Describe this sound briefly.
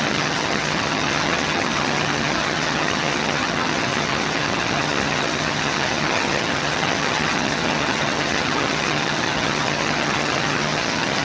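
Brooks River water rushing steadily over shallow riffles, an even, unchanging rush of flowing water.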